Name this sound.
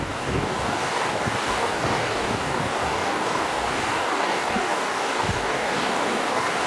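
river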